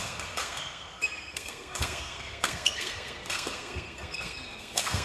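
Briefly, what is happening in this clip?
Badminton rally.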